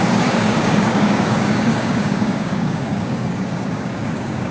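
Steady outdoor background hiss in wet, snowy weather, a little louder for the first two seconds or so.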